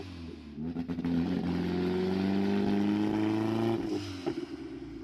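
Audi A4's engine being revved: the revs hold high, dip briefly, climb back and hold, then drop about three and a half seconds in and settle to a lower steady running speed.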